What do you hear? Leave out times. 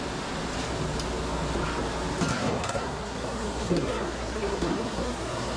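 Steady, loud rushing hiss of water and machinery in a commercial dish pit, with scattered clinks and knocks of dishes and steel pans.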